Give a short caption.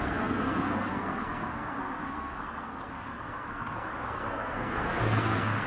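Two cars driving past on a city street, each swelling in and fading away with tyre and engine noise.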